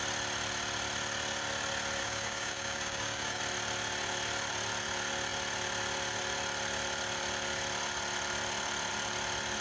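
Mi portable electric air compressor running steadily as it inflates a football: a faint, even motor whir and pump hum with a thin high whine.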